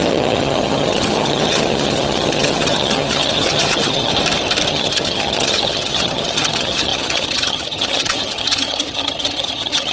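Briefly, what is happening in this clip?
Skyranger microlight landing.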